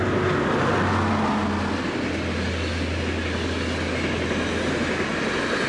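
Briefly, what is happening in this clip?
Adtranz DE2000 diesel-electric locomotive approaching with its engine running.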